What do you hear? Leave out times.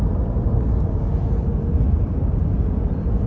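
Steady low rumble of a car heard from inside the cabin, with a faint steady hum.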